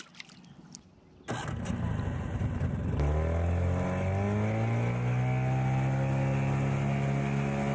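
Outboard motor of a small jon boat under way. A rush of noise comes in about one and a half seconds in, then the engine's pitch rises as it speeds up and settles into a steady run.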